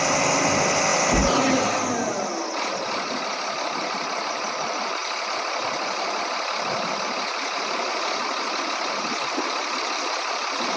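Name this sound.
diesel engine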